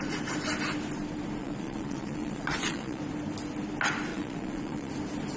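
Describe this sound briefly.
Kitchen knife slicing raw chicken breast into strips on a wooden cutting board.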